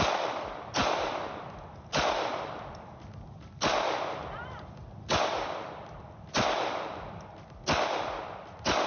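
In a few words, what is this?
pistol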